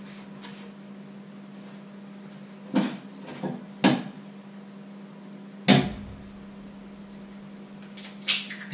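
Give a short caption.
Kitchenware being handled at the counter.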